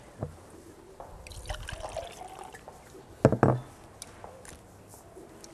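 Water poured from a glass pitcher into a cup, with a sharp knock about three and a half seconds in.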